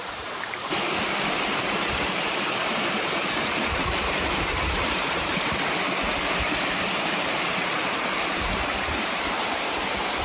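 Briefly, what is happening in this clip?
Tall waterfall cascading over rock into its pool.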